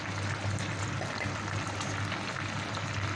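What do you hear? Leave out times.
Beef T-bone steak frying gently on low heat in olive oil and melting butter, a steady sizzle with scattered small crackles and pops over a low hum.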